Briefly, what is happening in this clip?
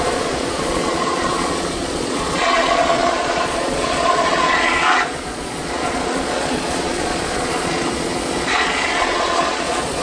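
CNC router spindle milling an EPS foam block turning on a rotary axis.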